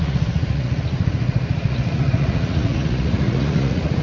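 Honda SH 2020 scooter's single-cylinder engine idling steadily through an aftermarket 4Road exhaust, an even, warm-sounding low burble.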